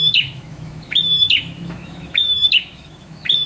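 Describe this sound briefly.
Male prenjak calling.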